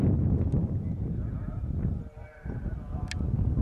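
Horse galloping on turf, heavy hoof thuds mixed with wind buffeting the microphone; the noise dips briefly after two seconds, when a short pitched call is heard, and there is a sharp click just after three seconds.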